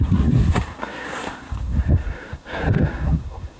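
Footsteps on a dirt hiking trail, a few irregular low thuds, with the swish of tall grass brushing past.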